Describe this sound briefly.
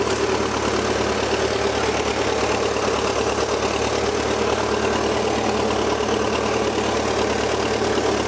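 Valmet 86 ID tractor's diesel engine running steadily while working with a front blade through brush.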